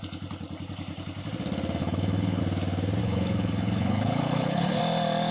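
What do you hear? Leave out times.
Polaris RZR 900 side-by-side's twin-cylinder engine running at part throttle as it reverses into a mud hole.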